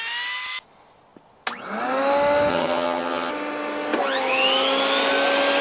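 A shop vac switches on and spins up to a steady whine. About two and a half seconds later a benchtop table saw motor starts with a click and winds up to speed, its rising whine joining the vac's, and both run on steadily. A short steady tone cuts off under half a second in, before either starts.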